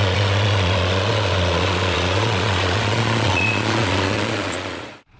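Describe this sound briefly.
John Deere tractor's diesel engine running steadily under load as it pulls a disc ridger through dry soil, a deep even hum.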